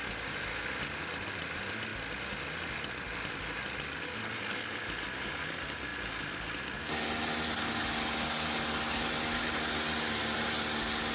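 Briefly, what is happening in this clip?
Kyoritsu AZ850 spider mower's small petrol engine running steadily.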